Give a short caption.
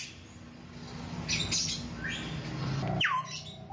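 Hill myna giving a string of loud, shrill whistles and squawks, several of them sliding down in pitch.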